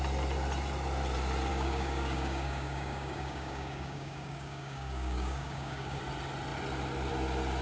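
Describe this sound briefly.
Komatsu D31 bulldozer's diesel engine running under varying load.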